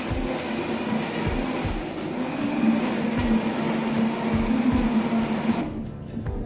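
Countertop blender running, its motor whirring steadily with a wavering hum as it blends a drink, then switching off about five and a half seconds in.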